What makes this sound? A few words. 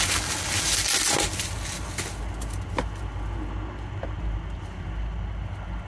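bubble wrap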